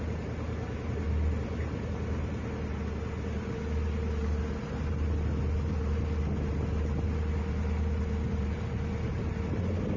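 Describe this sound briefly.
Water-jet boat's inboard engine running steadily at low speed.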